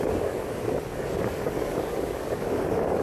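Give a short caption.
City street traffic: the hum of motorbike and car engines on the road, with wind buffeting the microphone in uneven gusts.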